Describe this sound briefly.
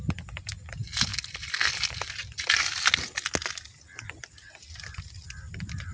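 Handling noise as caught fish are picked up and laid out on sandy ground: scattered small clicks and crunches.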